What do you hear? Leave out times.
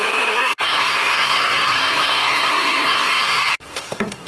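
Cutoff wheel spinning at a steady high whine as it cuts through the steel overload leaf spring under a Chevy C30 dually.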